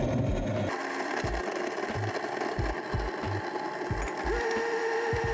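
Bravomix professional blender running its 40-second program, the motor spinning at high speed as the blade crushes ice and frozen fruit pulp into juice. The sound changes about half a second in, and a higher steady whine joins about four seconds in.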